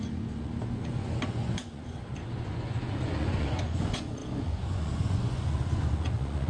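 A motor vehicle engine running with a steady low rumble, with a few sharp metallic clicks of socket tools knocking against the motorcycle's steering head.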